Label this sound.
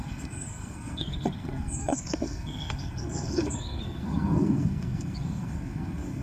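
bird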